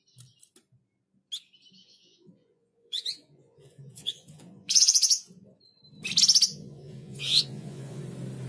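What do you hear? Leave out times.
Flamboyan songbird calling.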